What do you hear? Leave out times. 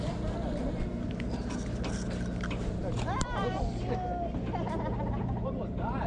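Fishing boat's engine running with a steady low hum, with voices heard faintly over it at times.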